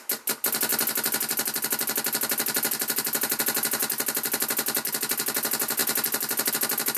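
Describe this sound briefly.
Planet Eclipse GEO 3.1 electro-pneumatic paintball marker fired in PSP ramping mode.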